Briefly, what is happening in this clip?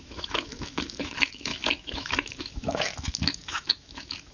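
Close-miked eating sounds: slurping spicy beef-rib soup broth from a ladle and chewing, with many wet mouth clicks and smacks.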